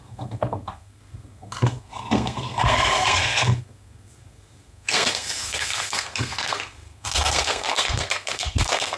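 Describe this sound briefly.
A plastic candy bag of M&M's crinkling and being torn open, preceded by a few clicks as the waffle iron's switch and lid are handled.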